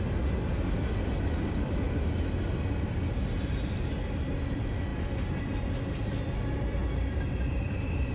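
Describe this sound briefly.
Freight train of gondola cars rolling past, a steady rumble of steel wheels on the rails.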